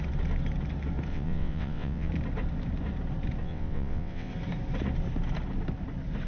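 Pickup truck rolling slowly along a dirt road, heard from inside the cab: a steady low engine rumble, with scattered small clicks and pops from the tyres on the road surface.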